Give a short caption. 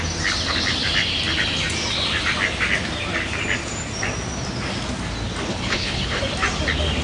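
Mallard ducks quacking on a pond in two bouts of short, rapid calls, with small birds chirping and faint distant voices.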